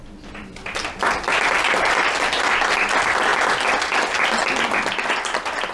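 Audience applauding: many hands clapping start suddenly about half a second in, hold steady, and thin out toward the end.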